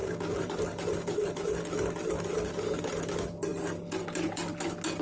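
Wire hand whisk beating egg, sugar and milk batter in a glass bowl: fast, even clicking as the whisk strikes the glass, sharper near the end.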